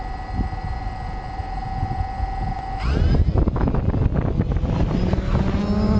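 DJI Phantom quadcopter's four motors and propellers, heard from a GoPro mounted on the drone: a steady high whine while the drone sits on the ground, then a sudden throttle-up about two and a half seconds in, with rising pitch as it lifts off, settling into a steady hum as it climbs.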